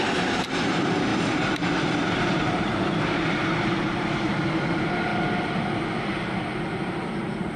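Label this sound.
jet airliner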